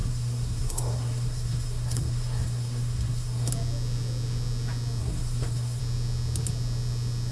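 A few faint, scattered computer mouse clicks over a steady low electrical hum.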